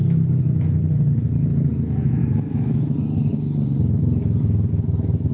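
An engine running steadily, heard as a loud, low hum with a slight waver.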